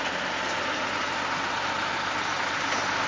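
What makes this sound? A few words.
truck engine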